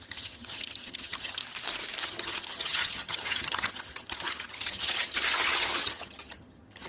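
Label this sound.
paper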